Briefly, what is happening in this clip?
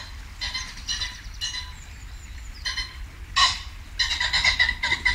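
Common pheasant calling.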